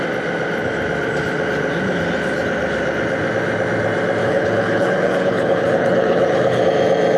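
Simulated diesel engine running from the sound module of a radio-controlled Scania truck model, steady and slowly growing louder as the truck comes closer.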